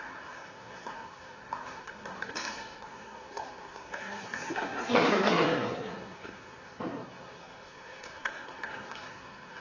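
Table tennis ball clicking off bats and table at uneven intervals, with voices in the hall that swell loudly about five seconds in.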